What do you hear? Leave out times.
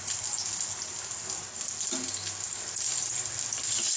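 Sweet potato toffees deep-frying in a small pan of hot oil.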